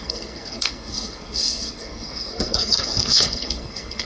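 Trading card and foil pack wrapper being handled: soft rustling with scattered light clicks, busiest a little past halfway.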